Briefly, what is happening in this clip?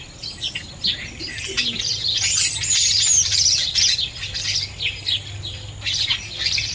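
Many small birds chirping in quick short notes.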